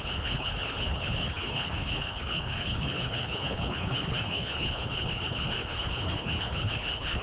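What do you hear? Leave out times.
A chorus of frogs calling: a steady, dense, high trilling that runs on without a break. Strong gusty wind buffets the microphone underneath it.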